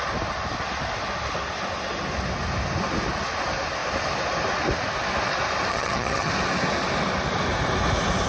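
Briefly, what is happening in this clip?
Claas Lexion 740 combine harvester running as it harvests maize with its corn header, a steady machine noise that grows louder as it draws near.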